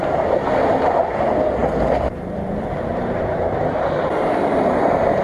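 Land Rover Discovery II engine revving hard as its spinning tyres throw mud, with a steady rushing of wind and tyre noise over it. The sound changes abruptly a little under halfway through, where the footage cuts.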